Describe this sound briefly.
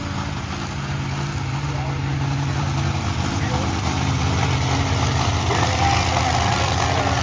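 Monster truck engine running loud and low, with its pitch rising and falling as it is revved a couple of times, over crowd voices.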